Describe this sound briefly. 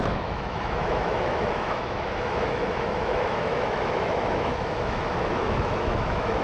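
Steady roar of rooftop air-conditioning equipment running, mostly fan noise, with a few light clicks over it.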